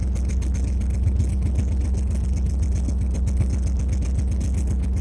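EMD SD24 diesel locomotive's turbocharged 16-cylinder 567 engine running steadily, heard from inside the cab as a fast, even low throb. Irregular clicks and rattles sound over it throughout.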